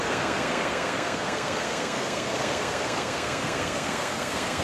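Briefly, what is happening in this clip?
Heavy Pacific surf breaking on a rocky shore: a steady, dense rush of breaking waves and churning whitewater.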